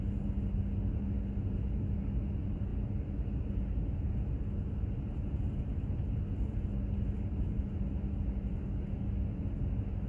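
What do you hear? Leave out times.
Container ship under way: a steady low rumble of the ship's machinery, with a constant low hum over it.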